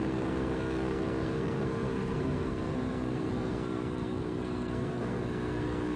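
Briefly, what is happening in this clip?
Zongshen ZS190 carbureted single-cylinder four-stroke motorcycle engine running at a steady cruising speed, its pitch holding nearly level, with wind noise rushing over the microphone.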